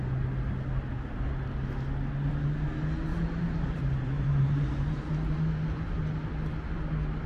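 An engine running with a steady low hum that shifts slightly upward in pitch midway, over general outdoor city noise.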